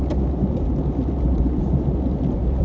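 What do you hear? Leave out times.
Steady low rumble of a car's tyres and engine heard from inside the cabin while driving on a snow-covered highway.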